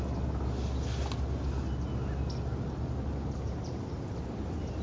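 Outdoor background noise: a steady low rumble with a few faint, short high-pitched sounds over it.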